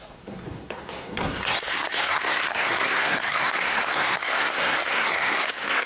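Audience applauding: clapping begins faintly about half a second in and grows to a loud, dense, steady applause by one and a half seconds in.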